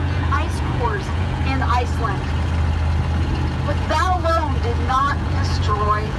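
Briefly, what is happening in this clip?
Tour boat's engine running with a steady low hum, under a person talking throughout.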